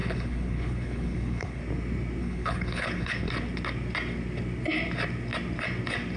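A spoon stirring a thick shampoo-and-salt slime mixture in a plastic bowl: faint, irregular clicks and scrapes of the spoon against the bowl.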